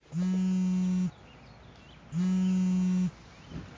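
Mobile phone buzzing on vibrate against a hard surface: two steady buzzes, each about a second long, a second apart.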